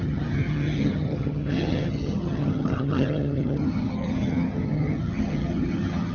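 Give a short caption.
Motocross bike engine revving hard, its pitch rising and falling over and over as the rider accelerates, shifts and backs off through the sand.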